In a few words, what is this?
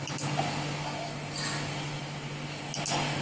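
computer mouse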